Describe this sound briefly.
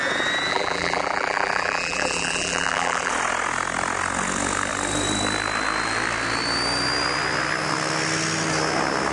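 Radio-controlled model aircraft engine.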